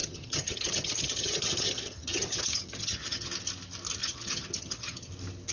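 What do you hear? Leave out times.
Lock-pick rake scrubbing across the pin tumblers of a small padlock held under a tension wrench: faint, quick, irregular metallic clicking and scratching that comes in runs.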